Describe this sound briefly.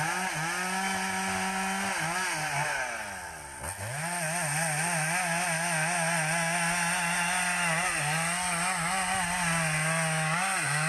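Husqvarna 395 XP two-stroke chainsaw bucking felled rubber-tree logs. It runs at full throttle, its pitch sagging and recovering as the chain bites into the wood.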